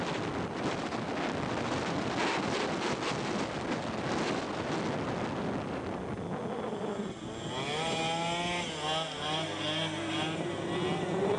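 Scooter engines running hard with a rush of wind on the microphone. About two-thirds of the way in, one engine's note stands out clearly, its pitch wavering up and down several times and then climbing near the end.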